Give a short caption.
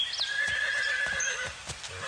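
Forest ambience: several birds chirping with short, quick calls that swoop up and down, over a faint hiss, with scattered light crackles and ticks.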